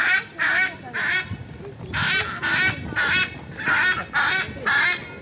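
Blue-and-yellow macaws squawking: a run of about nine short, harsh calls, roughly two a second, with a brief pause about one and a half seconds in.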